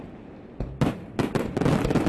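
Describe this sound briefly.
Aerial fireworks shells bursting in a dense, rapid barrage of sharp bangs and crackles.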